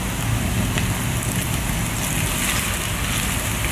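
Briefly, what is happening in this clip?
Minced garlic sizzling in hot oil in a frying pan as it is stirred with a silicone spatula.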